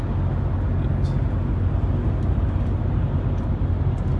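Steady low drone heard inside a semi-truck cab cruising at motorway speed: engine and road noise.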